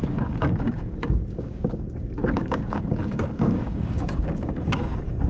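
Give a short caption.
Water lapping against a fishing kayak's hull, with scattered small knocks and clicks and some wind on the microphone.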